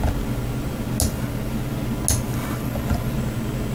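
Two sharp clicks about a second apart over a near-silent background, the second louder, as a move is played in an online chess game on the computer.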